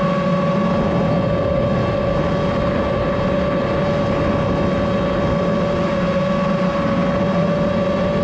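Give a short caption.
FPV quadcopter's brushless motors and propellers whining at a steady, high pitch under cruising throttle, over the rush of air.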